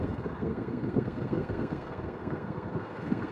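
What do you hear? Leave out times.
Two-wheel walking tractors' single-cylinder diesel engines running steadily under load as they pull ploughs on cage wheels through a flooded rice paddy.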